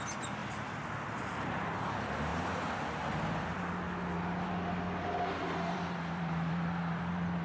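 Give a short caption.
Sports car engines running as cars roll in at low speed.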